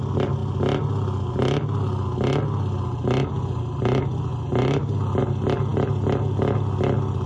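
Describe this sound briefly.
Scania 164L 580 V8 through a straight-pipe exhaust.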